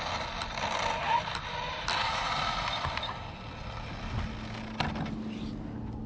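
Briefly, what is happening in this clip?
Dual-motor Arrma Limitless RC car on 4S power accelerating away on a speed run.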